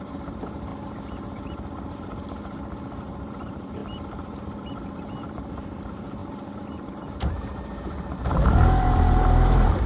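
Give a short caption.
A small boat's engine idling with a steady hum.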